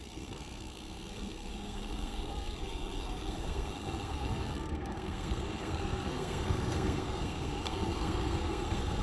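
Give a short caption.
Wind rushing over the camera's microphone together with tyre noise from a road bike coasting fast downhill, swelling and easing with speed.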